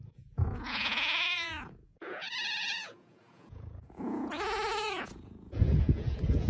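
A cat meowing three times, each a drawn-out call of about a second, with pauses between. Near the end a rougher burst of noise takes over.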